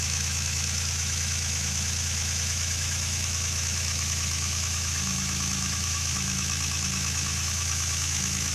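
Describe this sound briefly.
Turbocharged engine idling steadily after a cold start, with an even high hiss over the low running note.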